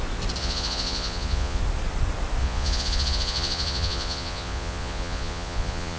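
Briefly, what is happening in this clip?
Male bull-headed shrikes calling back and forth.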